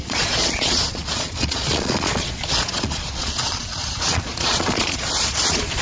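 Crackling and crunching of leaves and twigs in forest undergrowth, with three louder sharp snaps in the second half.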